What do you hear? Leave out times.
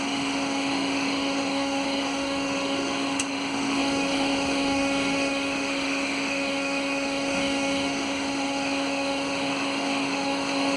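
Steady electrical hum, one low tone with a fainter higher one above it, with a few faint clicks.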